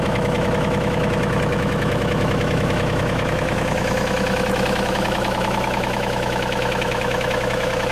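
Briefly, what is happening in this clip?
John Deere 35D mini excavator's diesel engine idling steadily.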